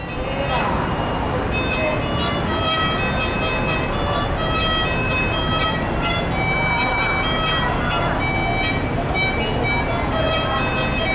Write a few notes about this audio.
Buskers, Sony ECM-MS907, Sony Hi-MD MZ-RH1